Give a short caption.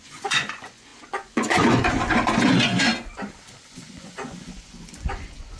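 Chickens clucking and calling.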